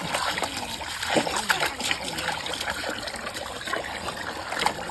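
A thin stream of water pouring from a pipe onto a child and into a plastic bucket of water, trickling and splashing steadily.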